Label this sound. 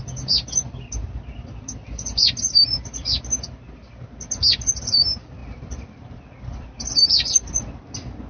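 grassquit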